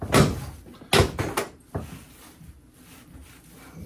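Two sharp thuds about a second apart near the start, as the raised section of a chiropractic drop table drops under the chiropractor's thrusts on the acromioclavicular joints.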